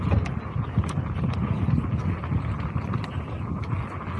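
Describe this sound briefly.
Mountain bike descending a dry dirt singletrack.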